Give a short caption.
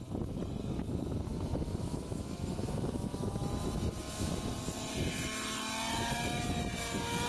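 Thunder Tiger Raptor 90 G4 RC helicopter's nitro engine and rotor spooling up.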